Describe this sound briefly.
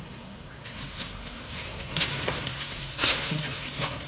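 Plastic bubble wrap crinkling and rustling in irregular bursts as kittens paw and wrestle with it.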